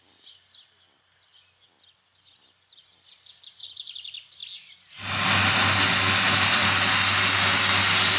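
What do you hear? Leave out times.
Fendt 826 Vario tractor and Kuhn FC 9530D triple disc mower at work cutting grass: a loud, steady engine and mower drive sound with a constant hum.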